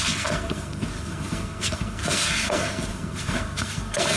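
Rubber spatula stirring flour, water and sourdough starter in a bowl at the first mix, while dry flour is still being worked into a rough dough: soft scraping with a few light knocks against the bowl, the sharpest about four seconds in.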